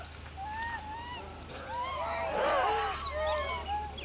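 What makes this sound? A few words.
macaque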